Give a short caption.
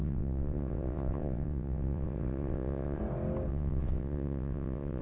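Turbocharged BMW engine accelerating hard from a standstill, heard inside the cabin.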